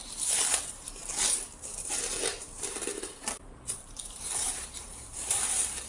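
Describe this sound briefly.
Close-up bites and chewing of fluffy, dry shaved ice: a quick run of crisp crunches.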